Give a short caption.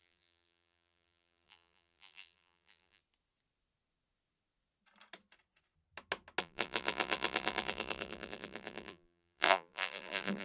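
Steel hammer striking metal clamped in a bench vise.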